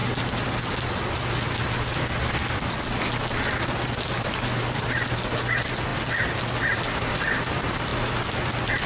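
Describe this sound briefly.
Steady rain falling on a flooded paved surface, the drops splashing into a thin sheet of standing water, with a steady low hum underneath.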